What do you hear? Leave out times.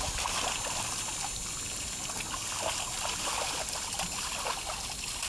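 Garden hose stream splashing into a plastic wading pool of water while a dog bites at the spray and splashes in it, with louder spells of splashing now and then.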